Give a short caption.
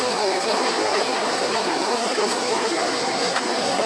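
Steady drone of a Cessna Caravan's single Pratt & Whitney PT6A turboprop engine and propeller, heard inside the cockpit on approach to landing. It holds at a constant level, with no change in pitch or power.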